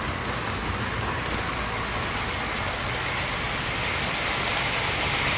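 00 gauge model trains running past on the layout's track: a steady rushing noise of wheels rolling on rails, growing a little louder about three and a half seconds in.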